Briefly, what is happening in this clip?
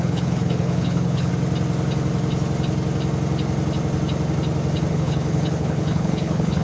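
Caterpillar C15 diesel engine of a 2006 Peterbilt 357 log truck running steadily, heard from inside the cab as the loaded truck drives down a snowy road.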